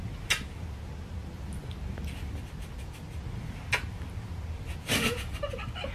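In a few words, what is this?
cat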